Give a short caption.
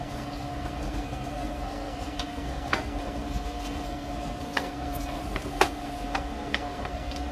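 Handling and cloth-wiping of an open Epson L3110 printer's carriage mechanism: scattered light clicks and knocks of its plastic and metal parts.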